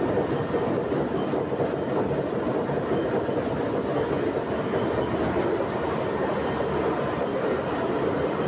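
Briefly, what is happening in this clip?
Ship's engine room machinery running: a loud, steady drone with no let-up.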